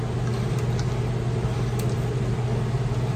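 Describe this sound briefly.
Steady low mechanical hum of constant background noise, with a few faint light ticks.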